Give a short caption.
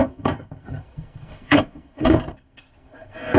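Solid-surface (Corian) sink cover being handled on the countertop: a few sharp knocks.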